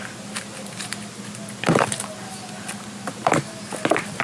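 Very sticky slime being pulled and stretched between the hands, giving a few sharp sticky pops and clicks, the loudest about two seconds in and a cluster of smaller ones near the end.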